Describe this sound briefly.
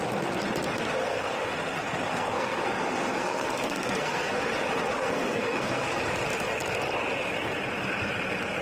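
Ride-on miniature railway train running along its track, heard from a riding car: a steady mechanical running noise with a steady hiss-like band on top and scattered sharp clicks from the wheels and track.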